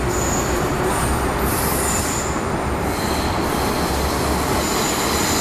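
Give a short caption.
Metro Cammell EMU (M-Train) motor car running on the line, with dense steady running noise and a motor whine rising slowly in pitch as it gathers speed.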